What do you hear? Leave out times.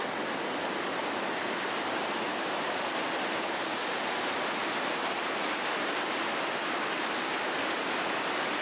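Mountain stream rushing down rock cascades and a waterfall into a pool: a steady, unbroken rush of white water.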